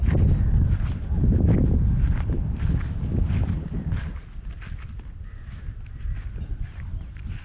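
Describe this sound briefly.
Footsteps crunching through dry crop stubble and straw at a steady walking pace.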